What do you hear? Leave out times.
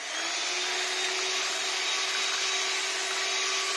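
Electric hand mixer running with its beaters in cream cheese batter, mixing in vanilla extract.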